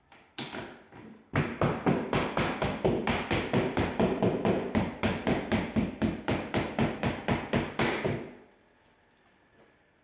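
A single knock, then about a second later a fast, even run of hammer blows against a window frame, about four a second for some seven seconds, stopping suddenly.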